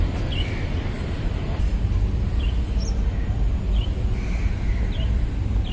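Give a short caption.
A small bird chirping.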